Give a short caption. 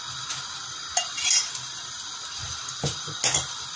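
Cooking oil heating in a nonstick kadai on a gas stove: a faint steady hiss with a handful of light ticks.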